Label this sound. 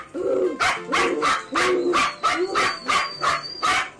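dog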